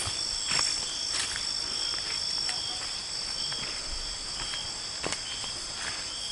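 Steady high-pitched chorus of night insects in tropical forest, with a few faint clicks or knocks scattered through it.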